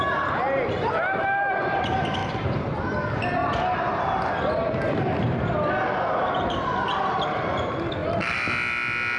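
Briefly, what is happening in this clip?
Basketball game in a gym: sneakers squeak on the hardwood court and the ball bounces over crowd noise.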